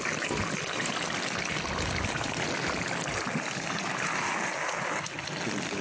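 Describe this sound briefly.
Plov boiling in a cast-iron kazan over a wood fire: a steady bubbling of broth through the freshly laid rice, with fine crackling.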